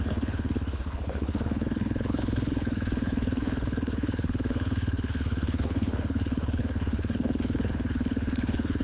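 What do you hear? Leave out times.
Suzuki King Quad 750 ATV's single-cylinder engine running steadily through an aftermarket HMF Performance exhaust.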